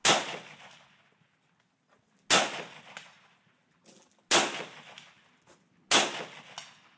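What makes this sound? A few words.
rifle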